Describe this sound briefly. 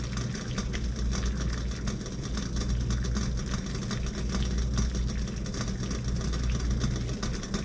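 Water at a full rolling boil in a stainless steel pot on an electric stovetop: a steady rumbling bubble with dense fine popping.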